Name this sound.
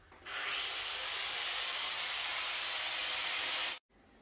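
hiss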